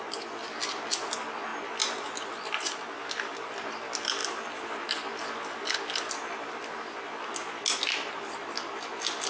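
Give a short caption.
Small screwdriver backing out the screws that hold the metal mounting bracket on a laptop hard disk drive, with the drive handled in the hand: light, irregular metal clicks and ticks, a few louder ones.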